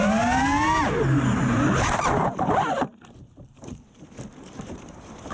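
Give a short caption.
FPV freestyle quadcopter's brushless motors whining loudly, the pitch rising and falling with the throttle.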